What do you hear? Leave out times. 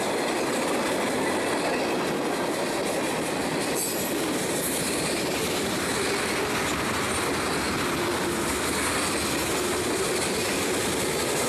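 Loaded freight train cars passing close by at speed: a steady loud rumble and clatter of steel wheels on the rails.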